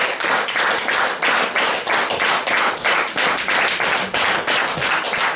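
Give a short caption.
Small seated audience applauding in a room.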